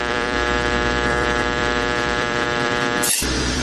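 Low, steady electrical hum with a buzzy row of overtones on a security-camera recording, broken off by a short burst of static about three seconds in, after which only a faint hiss remains.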